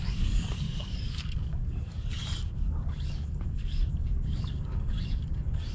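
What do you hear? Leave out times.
Open-water ambience on a tidal flat.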